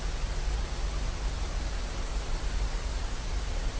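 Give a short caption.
Steady hiss and low hum of the recording's background noise, with a constant thin high-pitched whine. No recitation.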